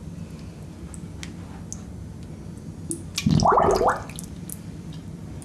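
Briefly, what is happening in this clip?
Wet squelching as a hand handles leafy greens on a wooden floor.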